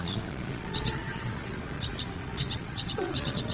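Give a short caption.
Small bird chirping outdoors.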